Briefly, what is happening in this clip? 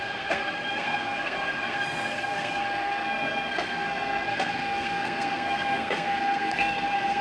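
NJ Transit ALP-45DP locomotive passing with a train of multilevel coaches: a steady whine of several high tones that grows louder as it nears.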